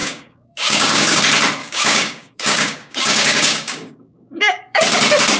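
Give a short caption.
Electric airsoft AK-47 firing on full auto.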